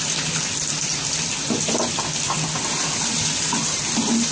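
Sliced onions sizzling in hot oil in a nonstick pan, a steady hiss. A wooden spatula stirring them knocks faintly a few times.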